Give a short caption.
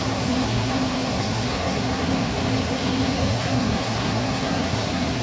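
Steady whirring hum of a ventilation fan, unchanging throughout.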